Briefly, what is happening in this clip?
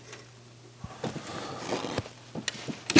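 Small scattered clicks and the rustle of a flat flex ribbon cable being handled and pushed into its connector on a CD player's circuit board.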